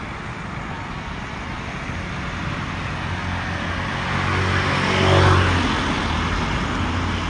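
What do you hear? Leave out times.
Street traffic: vehicles pass by at intervals, swelling and fading over a steady low rumble, with indistinct voices.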